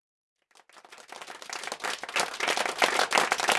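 Audience applause that fades in about half a second in and grows to full strength, many hands clapping at once.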